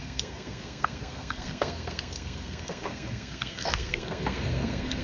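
Low rumbling noise on the microphone with scattered light clicks and knocks, the sharpest about three and a half seconds in.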